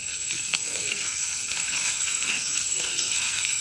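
Outdoor ambience with a steady high-pitched insect drone, plus faint rustling and a couple of soft snaps as leafy greens are cut and picked by hand.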